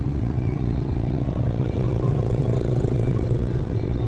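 Steady low rumble of nearby road traffic, engines running.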